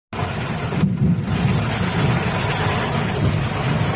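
Heavy rain drumming on a vehicle's windshield and roof, heard from inside the cab, over the vehicle's low rumble as it drives. A single thump about a second in.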